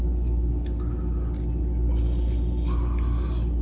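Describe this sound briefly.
Soft eating and food-handling sounds: chewing and the rustle and tearing of fresh cabbage leaves pulled apart by hand, with a few faint clicks. Under them runs a steady low hum.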